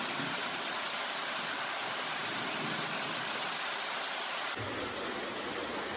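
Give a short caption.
Heavy rain falling steadily, a constant hiss.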